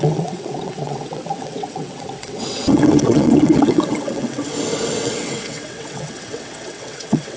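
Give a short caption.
Water heard underwater.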